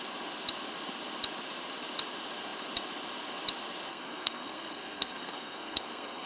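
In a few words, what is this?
turn signal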